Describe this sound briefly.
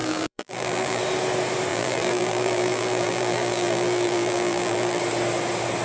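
Steady cabin noise of a Boeing 747-400 taxiing, its General Electric CF6-80C2 engines running at low thrust.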